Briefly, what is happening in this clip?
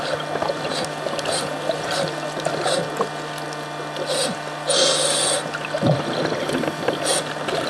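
Scuba diver's regulator exhaling.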